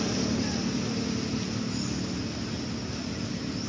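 Steady low hum of a distant engine running, with a constant high-pitched hiss above it.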